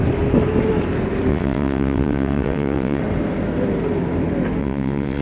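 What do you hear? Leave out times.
Motor vehicle engines running in slow traffic on a wet street, with tyre noise on the wet road and wind on the microphone.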